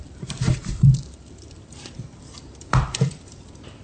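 A ferret eating from a stainless-steel bowl close to the microphone: scattered soft knocks, the loudest about a second in, and a sharp click about three seconds in.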